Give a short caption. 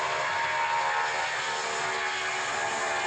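Boeing 757 jet engines roaring as the airliner speeds down the runway close by.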